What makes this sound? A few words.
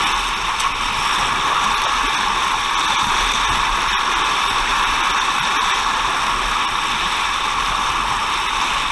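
river water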